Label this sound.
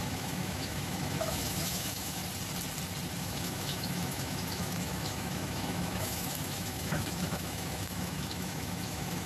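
frying garlic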